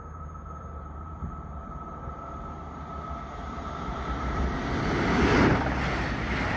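CrossCountry Voyager diesel train approaching and passing the platform at speed: a steady low hum and rush of wheels and air that grows louder, peaking about five and a half seconds in as the train runs by.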